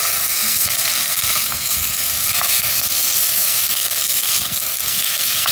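Bratwursts sizzling steadily as they brown in a hot cast-iron skillet, with a couple of light clicks.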